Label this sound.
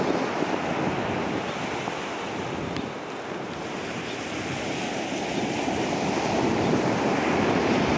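ocean surf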